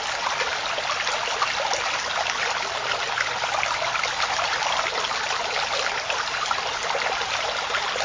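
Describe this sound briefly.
Mountain stream running over rocks: a steady rush of water with fine splashing, mostly high and bright with little low rumble.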